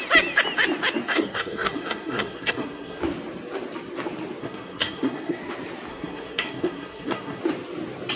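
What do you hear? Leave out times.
Close-up eating sounds of a man eating rice and fried fish by hand: chewing, lip smacks and small wet clicks.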